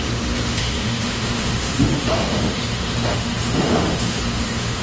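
Spicy stir-fried pork sizzling on a hot iron griddle plate, with a sharp click of metal tongs against the plate right at the start and a steady low hum underneath.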